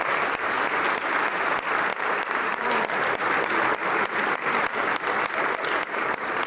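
A theatre crowd applauding, many hands clapping steadily.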